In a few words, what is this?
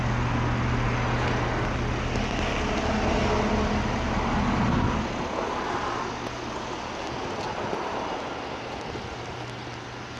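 traffic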